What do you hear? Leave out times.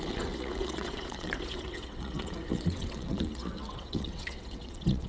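Chicken broth poured from the pot through a strainer into a fat separator, the stream splashing and trickling and gradually tapering off.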